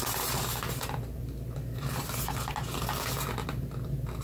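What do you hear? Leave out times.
Hands handling a small cardboard product carton: rustling and scraping of the box, with scattered light taps and clicks, over a steady low hum.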